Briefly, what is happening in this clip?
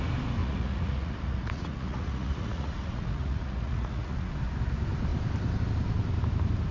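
Outdoor street ambience at a road intersection.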